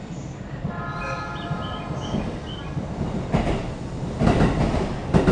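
Railway wheels rolling over rail joints, a clattering clack that grows louder through the second half. About a second in comes a steady squeal of several tones lasting about two seconds.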